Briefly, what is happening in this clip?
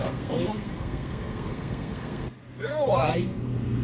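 Tractor cab sounds broken by cuts. First comes clicking and knocking from handling gear in the cab over a quieter background.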